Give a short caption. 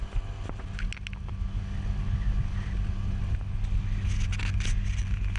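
Motorboat engine running steadily with water splashing and slapping against the hull.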